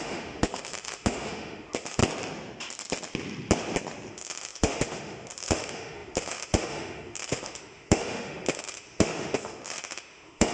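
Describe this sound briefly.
'Tornado' fireworks battery firing aerial shots in quick succession.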